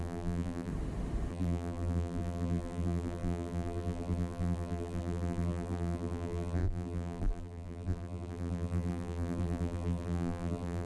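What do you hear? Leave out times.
Scania R500 truck's 13-litre straight-six diesel heard from inside the cab, a steady low drone as it pulls under a 25-tonne load.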